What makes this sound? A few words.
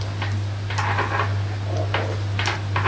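knitting needles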